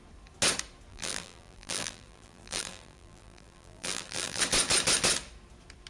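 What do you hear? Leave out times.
WE XDM 4.5 gas blowback airsoft pistol firing, each shot a sharp crack of gas release and the metal slide cycling.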